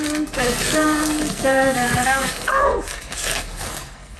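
Plastic packaging bag crinkling and rustling as a quilted puffer jacket is pulled out of it, with a woman's voice in a few short held tones over it.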